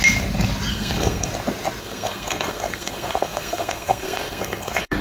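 A small spoon stirring sugar into milk in a bowl: faint, irregular light ticks and scrapes of the spoon against the bowl.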